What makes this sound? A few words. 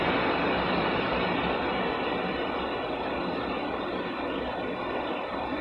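electric drill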